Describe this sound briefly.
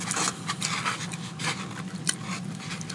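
Chewing and small wet mouth clicks from eating soft baked potato, with a plastic fork clicking and scraping in a foam takeout container. These are scattered short, sharp clicks, fairly faint.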